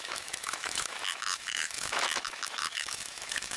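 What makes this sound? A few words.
carpentry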